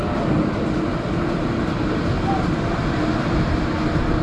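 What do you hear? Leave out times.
Wind rushing over the microphone at the top of a 335 ft Intamin drop tower, with a steady low hum under it that sinks slightly in pitch.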